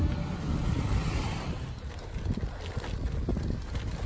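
Wind buffeting the microphone of a camera riding on a bicycle, over the low rumble and scattered rattles of tyres on a cobblestone road.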